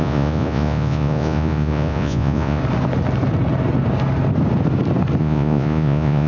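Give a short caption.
Ford Bronco engine running while driving a rocky dirt trail, with wind noise.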